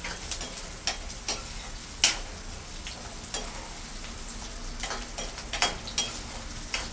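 Sliced carrots and onion sizzling in hot oil in a steel kadai over a high gas flame, while a steel spoon stirs them, scraping and clinking against the pan. The sharpest clink comes about two seconds in.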